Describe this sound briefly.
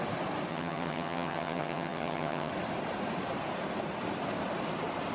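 Small waterfall with river water cascading over rock ledges: a steady, loud rush of white water.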